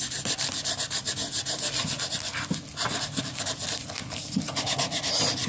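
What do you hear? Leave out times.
Pencil shading on paper.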